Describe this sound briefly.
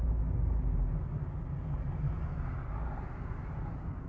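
Steady low road and engine rumble of a car driving, heard from inside the cabin.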